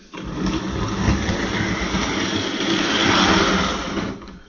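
HO scale model diesel locomotive running fast along the test track: its small electric motor and gears whirring and its wheels rolling on the rails. The sound swells to its loudest about three seconds in, then fades away near the end.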